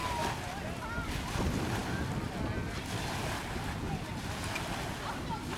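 Small waves breaking and washing up on a sandy shore, with wind rumbling steadily on the microphone.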